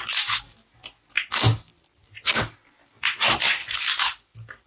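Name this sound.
slime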